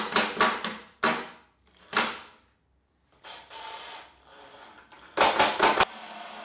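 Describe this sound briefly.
Makita DTD154 cordless impact driver driving large screws through the steel plate of a swivel caster into plywood, in bursts of rapid hammering clicks.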